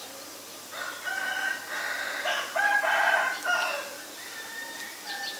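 A rooster crowing once: a call of several held notes lasting about three seconds, loudest near its middle.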